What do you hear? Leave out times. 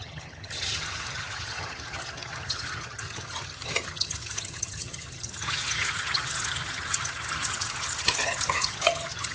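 Marinated chicken pieces deep-frying in hot oil in a kadai.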